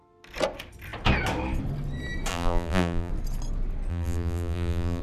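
Keys jangling and a door being worked, with several sharp clanks and knocks in the first three seconds, then a steady low hum of room tone.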